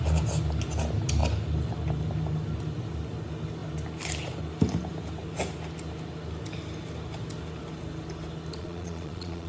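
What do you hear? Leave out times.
A man eating şırdan, stuffed lamb stomach, by hand: chewing and wet mouth sounds with scattered clicks and rustles of the food being handled, over a steady low hum.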